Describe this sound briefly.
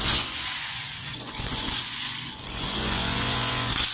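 Ingco electric demolition hammer chiselling concrete around steel rebar.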